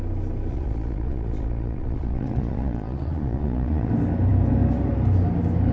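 Mercedes-Benz O 530 Citaro bus with its ZF automatic gearbox, running with a steady low engine rumble. It grows louder about two-thirds of the way in as it picks up, with a faint rising whine near the end.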